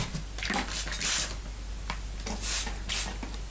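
A series of short hisses from a water spray bottle misting the front section of hair to dampen it before cutting, the longest about a second in.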